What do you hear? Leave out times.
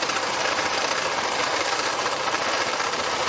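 Domestic sewing machine running steadily at speed during free machine embroidery, its needle stitching rapidly up and down through layered fabric scraps under a free-motion foot.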